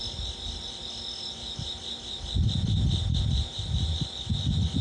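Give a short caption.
Crickets trilling in a steady, high-pitched chorus of rapid pulses.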